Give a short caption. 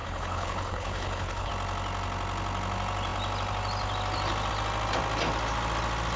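Tractor engine running steadily at idle.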